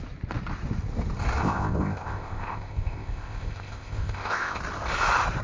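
Skis carving and scraping over packed snow, the edge hiss swelling twice, about one and a half seconds in and again around four and a half seconds in, under a steady rumble of wind buffeting the GoPro Hero 6's microphone.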